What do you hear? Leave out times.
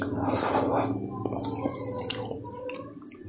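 Close-miked wet chewing and mouth smacking of soft khichdi and kadhi, with squelching as fingers mix the rice and lentils with the yogurt curry.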